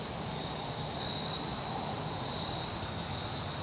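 Night insects, likely crickets, trilling steadily in a high-pitched tone with short chirps about two or three times a second, over a faint low steady hum.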